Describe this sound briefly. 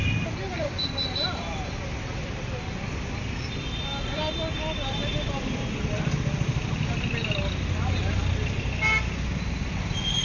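Busy road traffic with vehicles running past and horns tooting.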